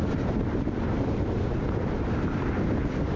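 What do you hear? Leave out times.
Steady wind rushing over the microphone on top of the low, even rumble of a moving vehicle, with no distinct events.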